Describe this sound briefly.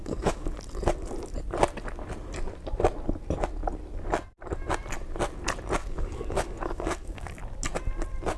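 Close-miked eating sounds: wet chewing, mouth smacks and crisp crunching as mouthfuls of rice, fried chicken offal and raw red onion are eaten by hand.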